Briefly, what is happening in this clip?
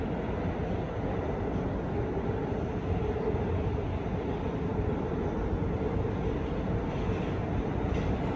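Kawasaki R211A subway train running at speed in the tunnel on an express run past stations it does not stop at, a steady rumble of wheels and motors on the rails.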